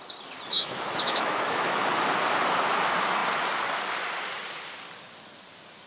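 Waves washing in: a rush of water noise that swells over about three seconds and then fades away, with a few short, high chirps in the first second and a half.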